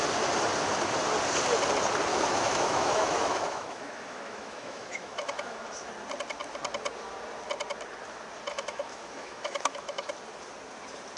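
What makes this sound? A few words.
ambience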